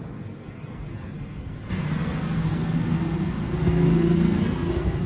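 Road traffic noise with a vehicle engine running as a steady hum, getting louder about one and a half seconds in.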